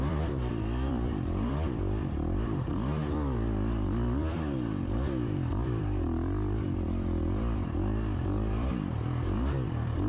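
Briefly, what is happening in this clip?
Off-road dirt bike engine revving up and down continuously, heard from an onboard camera while racing, with frequent short knocks and rattles from the rough ground.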